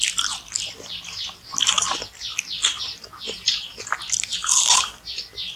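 Baby macaque chewing and biting on a piece of peeled banana: faint, irregular chewing clicks, loudest about four and a half seconds in.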